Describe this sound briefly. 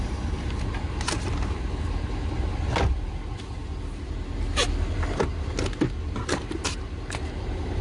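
Ford F-250's 6.7-liter Power Stroke diesel V8 idling as a steady low rumble heard inside the cab, with scattered clicks and knocks from handling things in the cabin.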